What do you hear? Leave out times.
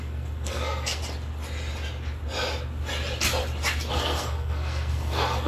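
A man breathing hard in short, quick breaths, winded from doing burpees.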